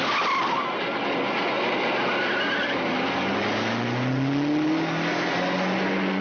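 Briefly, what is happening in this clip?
Chase soundtrack of a ZIL-130 truck and a car driven hard, with steady engine and tyre noise.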